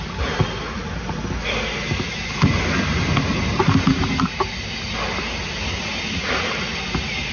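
Macaques wading through a shallow muddy puddle: a cluster of small splashes and knocks in the middle, over a steady outdoor hiss.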